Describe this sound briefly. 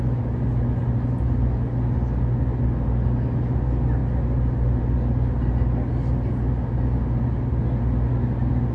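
Steady hum of a standing JR Kyushu 811 series electric train's onboard equipment, heard from inside the car.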